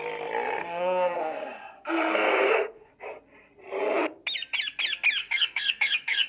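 A children's talking learning pen plays recorded animal sounds from its small speaker as pictures are touched: first a bear growl, then from about halfway a run of quick, high bird chirps, about four a second.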